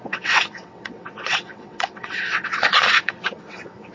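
Glossy photo-book pages being turned by hand: a string of short paper swishes and flicks, the loudest about three seconds in.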